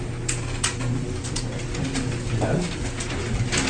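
Room tone: a steady low hum with a scattered run of small sharp clicks and faint low murmuring.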